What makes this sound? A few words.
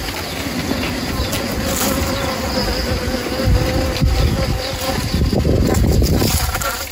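honeybee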